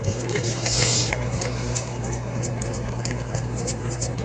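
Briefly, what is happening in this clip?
Siamese cat licking paste from a squeeze-tube treat stick: faint, quick wet licking clicks and smacks.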